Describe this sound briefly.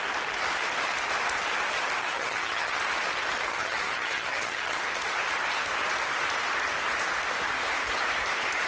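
Large lecture-hall audience giving a sustained standing ovation.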